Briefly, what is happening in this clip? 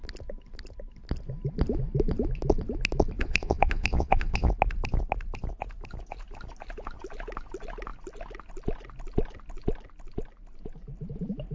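Close-miked ASMR trigger sounds: hands and a clear handheld wand worked right at the microphone, giving dense crackling clicks.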